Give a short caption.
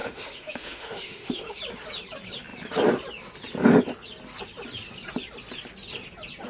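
Indonesian kampung chickens: a flock of chicks peeping continuously in short, high, falling chirps, with a few louder, lower clucks.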